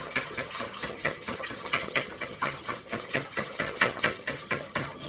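Wire balloon whisk beating milk and caster sugar in a plastic mixing bowl, its wires clicking against the bowl in a quick, even rhythm of about four strokes a second, whisking until the sugar dissolves.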